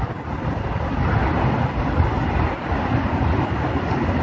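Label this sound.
recording noise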